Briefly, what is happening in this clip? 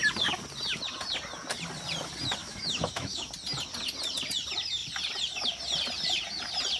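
A flock of ducklings peeping continuously in rapid high-pitched falling chirps, with hens clucking among them.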